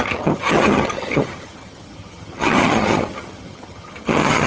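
Old wooden desk drawers being pulled open, rummaged through and pushed shut: a few sharp knocks and rattles in the first second and a half, then two longer sliding sounds, one about halfway through and one near the end.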